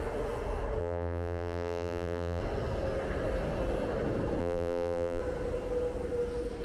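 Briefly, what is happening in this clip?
Elevated Market-Frankford Line train running on the steel viaduct overhead.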